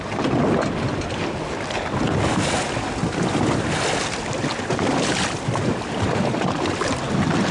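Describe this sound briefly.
Wind buffeting the microphone and water rushing around a moving boat.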